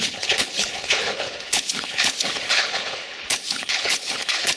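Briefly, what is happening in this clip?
Semi-automatic rifle fire from a bullpup rifle.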